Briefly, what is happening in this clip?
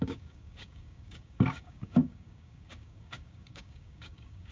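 A series of irregular knocks and taps.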